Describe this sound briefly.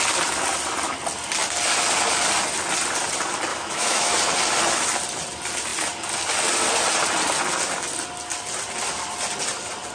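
Hart Pro upright vacuum running over carpet and sucking up crunchy small debris, which rattles and crackles into it over a steady motor hum.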